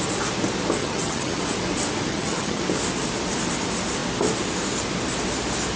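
Marker pen writing on a whiteboard: faint, short, high-pitched strokes of the tip on the board, one after another, with a few light ticks.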